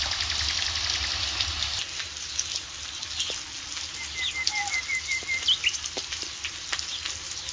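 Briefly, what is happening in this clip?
Small birds chirping and trilling now and then over a steady outdoor hiss.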